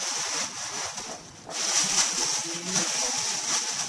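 Packing material rustling and crinkling as items are handled and dug out of a box, with a short lull and then louder from about two seconds in.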